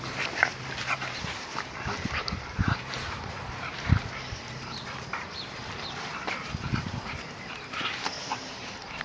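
Doberman puppies playing over a rag on grass: scuffling and sniffing, with many scattered small clicks and short, high-pitched puppy sounds.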